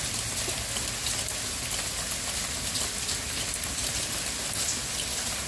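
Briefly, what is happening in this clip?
Steady rain falling, an even hiss full of individual drops ticking, with a low rumble underneath.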